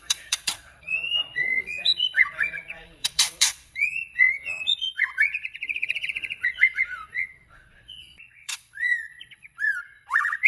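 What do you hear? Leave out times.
White-rumped shama singing a varied string of short whistled phrases that swoop up and down, mixed with sharp clicks.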